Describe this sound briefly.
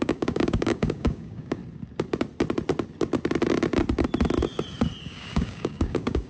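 Consumer fireworks going off in a dense, continuous barrage of aerial bursts: rapid, overlapping bangs, with a short falling whistle late on.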